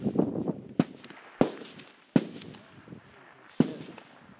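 Rifle shots from an F-Class match firing line: five sharp cracks at irregular intervals, each trailing off in a short echo, the first the loudest.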